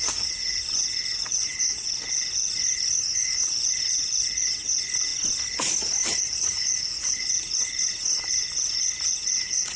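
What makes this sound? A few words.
insect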